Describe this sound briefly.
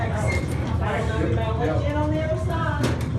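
Indistinct voices talking over a steady low hum.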